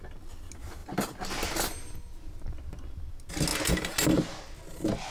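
Bakelite-handled table knives clinking and clattering as they are handled and dropped into a cardboard box, in two bouts.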